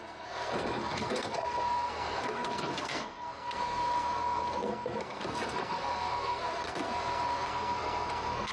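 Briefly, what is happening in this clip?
Armored vehicle running, a steady high whine over a noisy rumble, with several sharp knocks or bangs scattered through.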